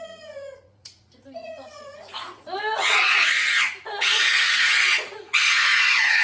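A person's voice crying out: a few short wavering calls, then from about two and a half seconds in three long, loud wailing cries.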